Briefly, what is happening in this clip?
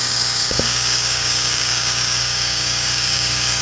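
A Lego V6 engine model running, giving a continuous engine-like hum.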